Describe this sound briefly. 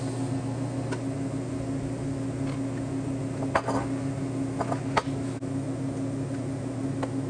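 Steady electrical hum from shop equipment, with scattered light clicks and a few brief high-pitched hisses.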